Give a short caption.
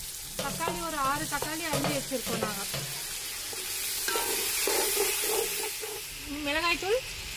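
Chopped tomatoes and onions frying in oil in an aluminium pot.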